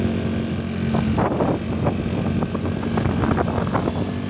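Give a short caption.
Small motorcycle engine running while driving on a dirt track.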